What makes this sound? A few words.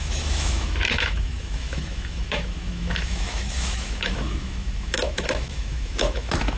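blender base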